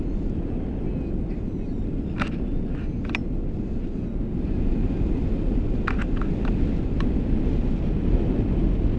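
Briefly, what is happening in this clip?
Wind rushing over a selfie-stick action camera's microphone in flight under a paraglider: a steady, loud, low rumble from the airflow of the glide.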